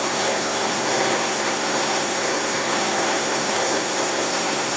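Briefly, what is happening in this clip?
Deckel Maho DMU 50 five-axis machining center running, a steady mechanical hum and hiss.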